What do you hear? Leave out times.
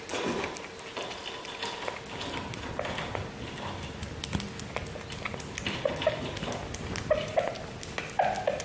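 Sugar glider chewing food.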